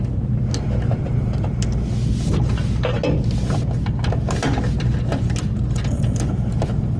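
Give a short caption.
Light clicks and rustling of electrical wires and plastic wire nuts being handled and pushed into a dishwasher's metal junction box.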